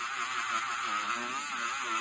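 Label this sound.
rotary tool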